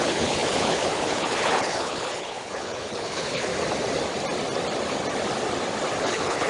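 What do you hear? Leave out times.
Sea surf breaking and washing up the shore.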